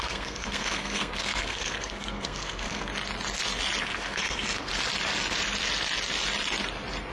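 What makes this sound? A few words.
plastic bag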